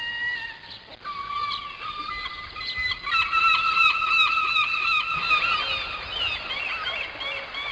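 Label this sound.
bird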